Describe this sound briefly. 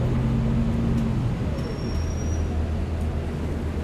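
Running noise inside an articulated city bus: a steady low engine and road rumble.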